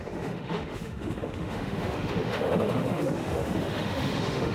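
Small air-cooled engine of a homemade ATV with metal-drum wheels and chain drive running with a rough rumble, getting louder about two seconds in as it is pushed for momentum up a snowy slope.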